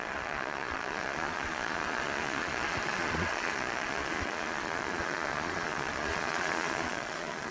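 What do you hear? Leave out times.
Small waves breaking and washing up the sand in shallow surf, a steady rushing wash, with wind buffeting the microphone.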